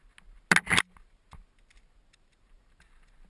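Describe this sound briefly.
Mountain bike rattling and clicking as it is ridden over rough trail.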